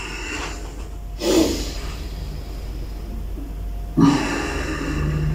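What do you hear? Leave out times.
A man breathing forcefully, several loud breaths in and out.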